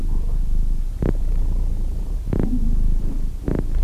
Linden, Randburg, South Africa - My Purring Cat
Lying in Bed. My cat next to me. Primo EM172's to Sony ICD-UX512F.
7 August 2016, ~20:00